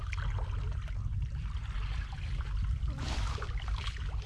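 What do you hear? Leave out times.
Shallow water sloshing and splashing in irregular bursts.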